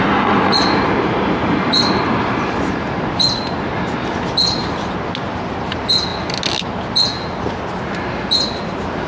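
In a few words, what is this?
bird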